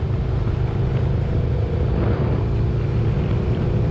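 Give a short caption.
KTM 1290 Super Duke GT's V-twin engine running on the move, a steady low rumble whose note rises and falls a few times with the throttle.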